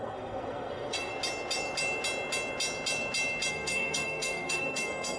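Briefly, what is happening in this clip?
Approaching diesel freight locomotive's multi-chime air horn sounding a grade-crossing signal: a long blast, a short one.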